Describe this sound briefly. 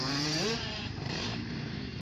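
Dirt bike engine revving up and down again and again.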